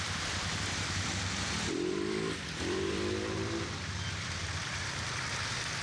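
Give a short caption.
Street traffic: a steady hum of vehicle engines with a hiss of water and tyre noise, as from roadside fountains splashing.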